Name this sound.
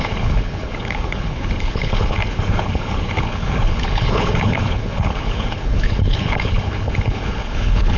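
paddle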